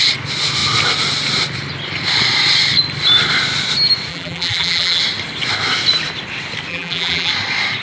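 A man's breathing close to the microphone while he walks briskly for exercise, one breath about every second.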